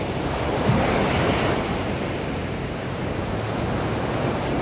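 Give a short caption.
Surf on a sandy beach: low waves breaking and their foam washing up the sand in a continuous rush.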